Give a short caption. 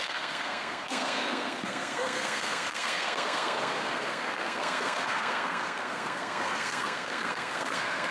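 Ice hockey skates scraping and carving on the ice, with sharp clacks of sticks and puck scattered through.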